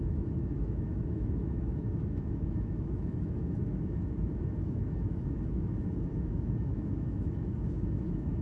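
Steady low rumble of a jet airliner's engines and airflow, heard from inside the passenger cabin in flight. A faint click comes near the end.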